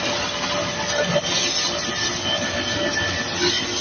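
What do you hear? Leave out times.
Pressure washer running, with a steady hiss of water spray.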